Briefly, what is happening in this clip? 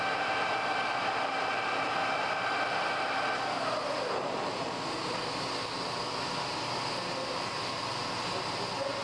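Lodge & Shipley 21" x 80" heavy-duty engine lathe running under power, its 20 HP motor and geared headstock giving a steady drone with a high gear whine.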